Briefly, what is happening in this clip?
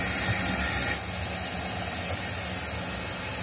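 Steady steam hiss from a model steam tank locomotive's sound.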